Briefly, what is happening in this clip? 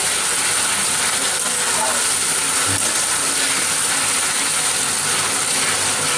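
Sliced onions and tomato paste frying in oil in a kadhai, sizzling steadily as a metal spatula stirs them, with a few sharp clicks of the spatula against the pan. The tomato paste is being cooked until its raw taste goes.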